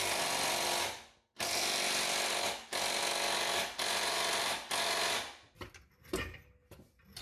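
A handheld power tool of the impact-wrench kind runs in five bursts of about a second each, each with a fast hammering rattle, as bolts are worked under the car. It is followed by a few short metal knocks near the end.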